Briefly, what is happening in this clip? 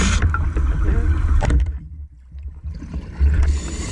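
A scuba diver's regulator breathing underwater, heard through a camera housing.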